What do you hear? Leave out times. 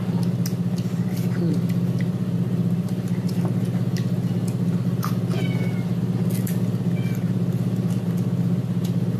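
Short, high, falling animal calls in quick runs of three or four, repeated several times over a steady low hum.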